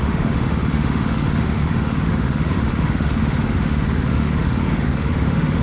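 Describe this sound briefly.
Rotax two-stroke kart engine idling steadily while the kart sits stationary, heard close up from the onboard camera.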